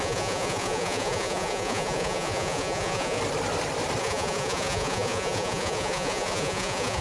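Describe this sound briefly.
Heavy rain pouring steadily, a dense even hiss of rain falling on leaves and the street.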